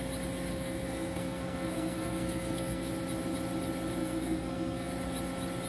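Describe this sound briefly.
Toyoda FA 1050 horizontal machining center running with flood coolant spraying inside its enclosure.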